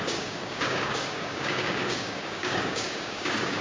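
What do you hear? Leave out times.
Tunatek TT11C wire mesh welding line running.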